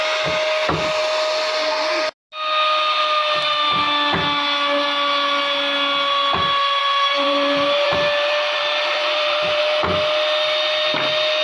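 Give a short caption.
Palm router running with a steady high whine as a small board is fed past its bit, with irregular low knocks throughout.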